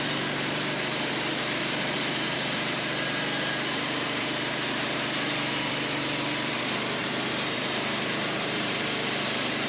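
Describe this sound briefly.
Wood-Mizer LT15 portable band sawmill running steadily, sawing a hard maple log, with its engine and blade making a constant hum and hiss.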